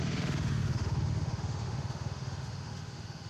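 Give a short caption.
Small motorbike passing close by on the road.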